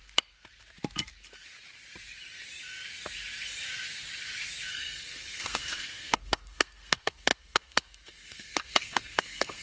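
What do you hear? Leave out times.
A knife being batoned through kindling on a wooden stump.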